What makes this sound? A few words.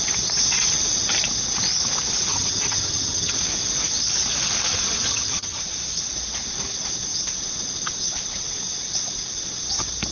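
insects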